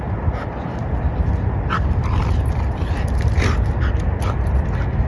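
Two dogs in rough play, with a few short yips and whimpers about one and a half to four seconds in, over a low steady rumble.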